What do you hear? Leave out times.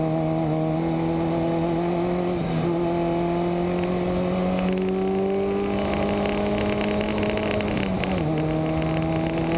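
Subaru's flat-four engine at speed on a racetrack.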